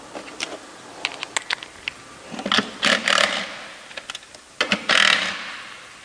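Hand work on an engine's intake plenum: scattered clicks and taps of tools and plastic parts, with two short, louder rasping scrapes about three and five seconds in.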